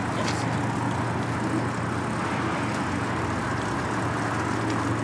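Steady rushing noise of road traffic on the highway alongside, mixed with wind and rolling noise from riding a bicycle, over a constant low hum.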